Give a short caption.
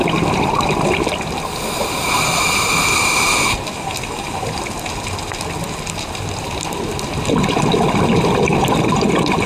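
Scuba diver breathing through a regulator underwater.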